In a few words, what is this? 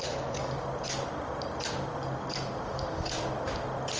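ferro rod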